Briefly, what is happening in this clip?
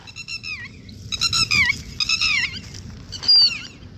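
Red-wattled lapwing calling: loud, harsh notes in quick runs of three to five, each note falling in pitch, repeated again and again.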